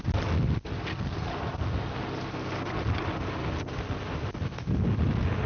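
Wind buffeting a camcorder's built-in microphone: a steady rushing noise with low rumbling gusts near the start and again near the end, briefly cutting out about half a second in.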